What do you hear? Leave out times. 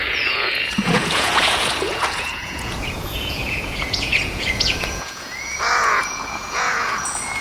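Nature soundscape.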